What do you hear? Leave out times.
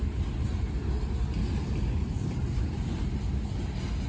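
Freight cars of a long manifest train rolling past, a steady low rumble of steel wheels on rail.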